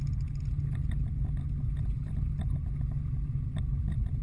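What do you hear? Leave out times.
A boat's engine running with a steady low rumble, heard from on board.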